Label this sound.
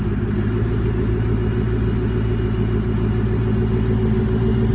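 car engine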